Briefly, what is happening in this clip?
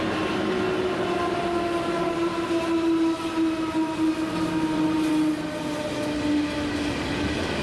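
Level crossing bell ringing rapidly and steadily.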